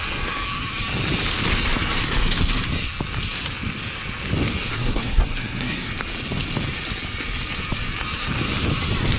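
Mountain bike riding along a dirt singletrack, heard from a camera on the bike or rider: steady wind rush on the microphone over a low rumble, with scattered rattling knocks as the tyres and frame go over bumps.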